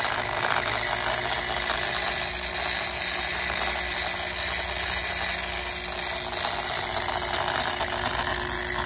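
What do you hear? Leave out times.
Variable-speed angle grinder with a zirconia flap disc running steadily, grinding the hard white zinc hydroxide crust off a zinc boat anode: a continuous motor whine with a hissing rasp.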